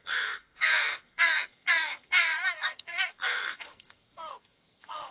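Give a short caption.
Fledgling ravens calling.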